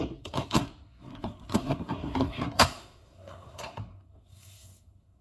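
Instant Pot Duo Nova pressure cooker lid being set on the pot and twisted shut: a string of knocks, scrapes and clicks, the loudest about three seconds in, then quieter handling.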